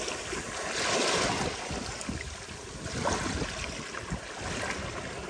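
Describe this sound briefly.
Ocean surf breaking on a beach.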